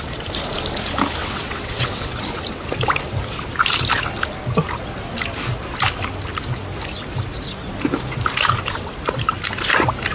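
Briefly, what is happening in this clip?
Shallow muddy water splashing and sloshing as hands grope through mud, with irregular wet splashes and squelches.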